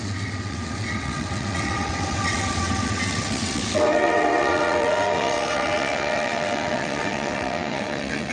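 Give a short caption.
A Norfolk Southern diesel freight locomotive's air horn sounds long, short, long as the train approaches.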